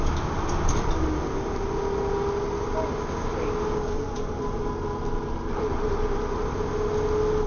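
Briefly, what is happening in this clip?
Diesel engine of a Dennis Trident double-decker bus, heard from inside the saloon.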